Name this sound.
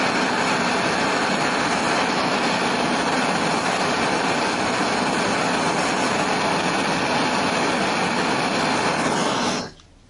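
gas torch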